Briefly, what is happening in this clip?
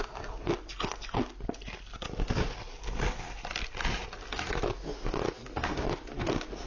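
Close-miked crunching of a block of compacted crushed ice being bitten and chewed: a fast, continuous run of crackling crunches.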